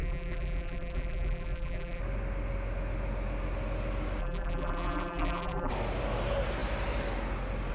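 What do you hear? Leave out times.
John Deere excavator's diesel engine running steadily, heard from inside the open cab, with the hydraulics working as the stick is pulled back slowly to move the boom.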